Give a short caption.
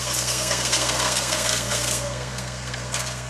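Hedge cutter head on a 6-ton digger chewing into hedge branches.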